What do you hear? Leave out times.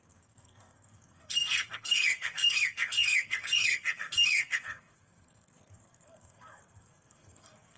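Grey francolin calling.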